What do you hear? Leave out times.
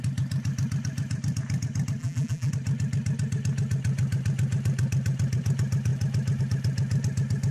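Suzuki Boulevard M109R's 1783 cc V-twin idling steadily through a home-made exhaust: a loud, even run of low firing pulses with no revving.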